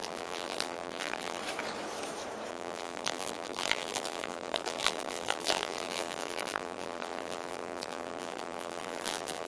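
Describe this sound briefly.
Folded origami paper modules being handled and slotted together.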